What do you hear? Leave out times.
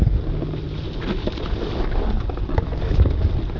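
Four-wheel-drive vehicle crawling down a steep, rocky trail: the engine running low under the tyres grinding over loose rock and leaves, with scattered knocks and bangs from the body and suspension.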